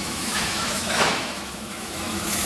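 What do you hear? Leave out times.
Beef ribs sizzling on a tabletop grill over a steady low hum.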